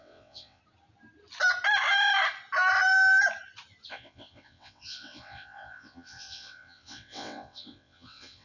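A rooster crowing once, a loud call of about two seconds with a short break in the middle, starting about one and a half seconds in.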